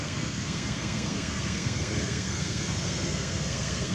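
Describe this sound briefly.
Steady rushing outdoor background noise with a low rumble, unchanging throughout; no monkey calls stand out.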